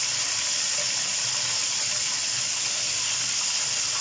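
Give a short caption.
Vinegar-marinated flying fish sizzling in hot oil in a frying pan.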